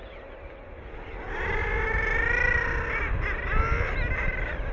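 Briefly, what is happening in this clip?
Seabirds calling at a nesting colony in three stretches.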